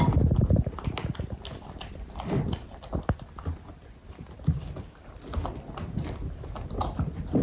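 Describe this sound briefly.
Jackfruit being pulled apart and picked through by hand.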